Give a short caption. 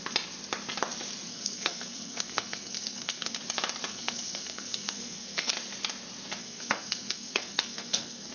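Flour-dredged rabbit livers frying in hot oil in a nonstick skillet: a steady sizzle with frequent sharp pops and crackles, over a faint low hum.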